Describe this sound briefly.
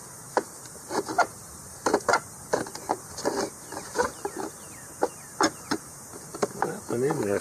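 Irregular sharp clicks, taps and knocks of a white plastic RV roof-vent lid being worked onto its aluminium hinge and frame.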